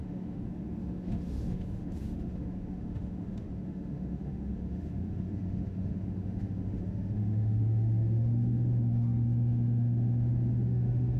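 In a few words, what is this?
car interior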